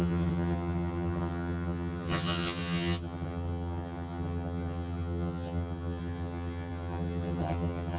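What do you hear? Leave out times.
Motor scooter engine running with a steady low hum.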